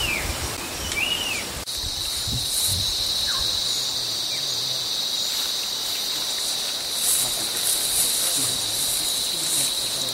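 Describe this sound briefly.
Short bird chirps over low thumps and rustling.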